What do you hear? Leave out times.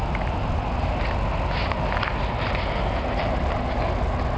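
Steady, loud outdoor rumble and hiss with no speech, of the kind traffic and wind on a handheld camera's microphone make.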